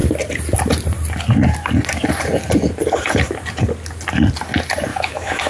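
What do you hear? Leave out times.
Boxer dog eating from a stainless steel bowl: faint, irregular chewing and crunching, with sharp clicks of food and teeth against the bowl.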